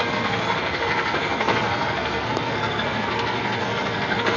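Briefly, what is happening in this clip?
Crawler dozers' diesel engines running steadily, with the clatter of their steel tracks as they push and spread gravel base.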